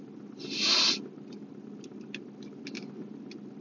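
A single short, breathy puff of air, like a blown-out breath, about a second in, over a steady low hum in a car cabin, with a few faint ticks afterwards.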